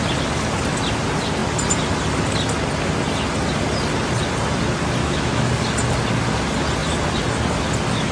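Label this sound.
outdoor ambience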